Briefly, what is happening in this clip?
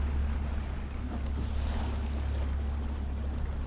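Outboard motor of a panga running under way, a steady low drone, with water rushing along the hull and wind on the microphone.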